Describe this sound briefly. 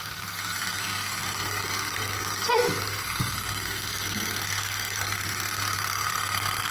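Tin pop-pop (putt-putt) toy boat running in a tub of water, its little steam engine giving a steady, rapid putt-putt.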